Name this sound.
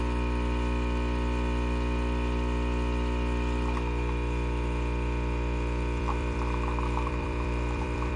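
espresso machine pump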